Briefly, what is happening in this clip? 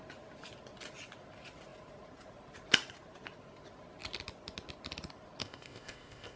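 A deck of playing cards being riffled with the thumb.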